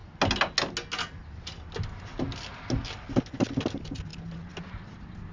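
Hand ratchet clicking in short irregular spells, with knocks of metal tools, as the A/C line fittings at the condenser are bolted down. A dense cluster of sharp clicks comes about half a second in, then scattered clicks.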